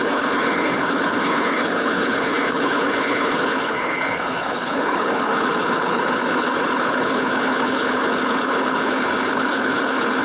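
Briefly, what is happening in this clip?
Radio-controlled model truck running, heard from a camera mounted on it.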